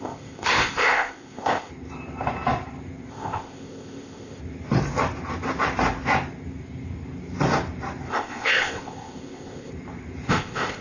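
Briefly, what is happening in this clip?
Kitchen knife slicing a peeled raw potato on a plastic cutting board.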